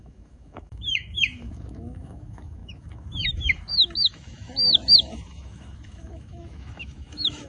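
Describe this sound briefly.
Newborn Bernese mountain dog puppies squeaking: short, high-pitched squeaks in quick runs, on and off for most of the stretch.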